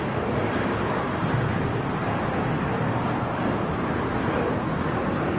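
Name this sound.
jet aircraft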